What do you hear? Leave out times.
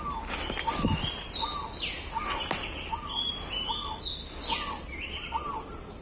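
Tropical woodland ambience.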